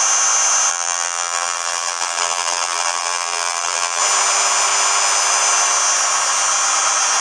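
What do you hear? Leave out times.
Steady high-pitched whine of an electric motor spinning the magnet rotor of a regenerative acceleration generator test rig at constant speed, its pitch shifting slightly a few times as the speed drifts.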